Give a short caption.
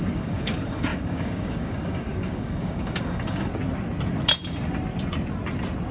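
Airport baggage carousel running with a steady low rumble and clatter. Several sharp clicks and knocks from a scooter suitcase being handled and unfolded sound over it.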